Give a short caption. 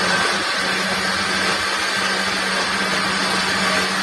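Electric countertop blender running steadily, its motor humming under an even whirring as it blends a thick liquid mix of groundnuts, bananas, milk and water.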